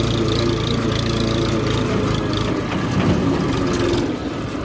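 Farm tractor's diesel engine running steadily under way, heard close from the seat, with its even firing beat.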